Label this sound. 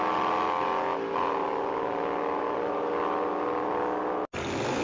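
motorcycle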